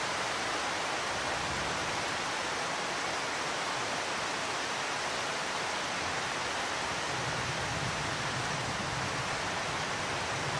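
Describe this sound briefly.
Steady hiss of heavy rain in a thunderstorm.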